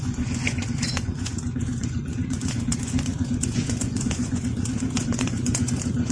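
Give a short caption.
A swarm of bees buzzing in a steady, unbroken drone, stirred up by smoke driven into their nest. Scattered faint crackles and clicks sound over it.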